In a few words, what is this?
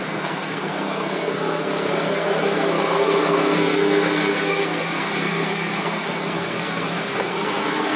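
engine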